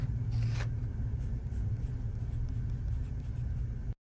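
Hands handling a fabric bow tie strap and its thread at a sewing machine: a couple of short scratchy rustles in the first second, then only a faint steady low hum.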